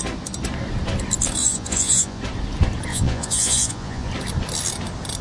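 Spinning-reel drag (Shimano Saragosa 14K) buzzing in several short runs as a hooked striped bass pulls line off, over wind rumble on the microphone.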